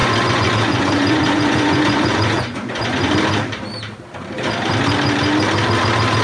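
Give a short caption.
Domestic sewing machine running steadily while free-motion quilting through the quilt layers. Its motor speed rises and falls with the foot pedal.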